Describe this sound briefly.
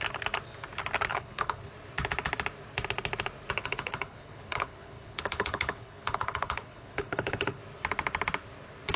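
Typing on a Tom680 (TM680) mechanical keyboard fitted with lubed Akko Matcha Green switches, lubed stock stabilizers, foam and tape mods, and PBT keycaps. The keystrokes come in fast runs with short pauses between.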